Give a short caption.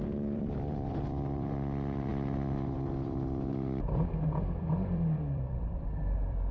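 Race-spec TVS Apache 200 single-cylinder engine running hard on the track, its note holding steady with small shifts in pitch.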